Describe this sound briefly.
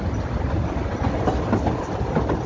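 Ffestiniog Railway narrow-gauge train running steadily, a continuous low rumble and rattle of wheels and carriages.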